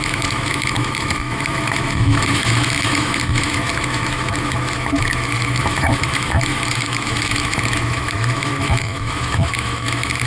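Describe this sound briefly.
Ski-Doo snowmobile engine running steadily under way, heard from a helmet-mounted camera, with an even hiss and scattered small ticks over it.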